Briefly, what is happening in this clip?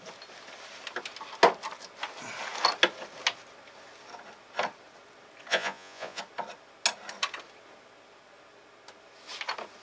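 Hand tools at work on a car engine: scattered knocks and clinks, with bursts of rapid, evenly spaced clicking.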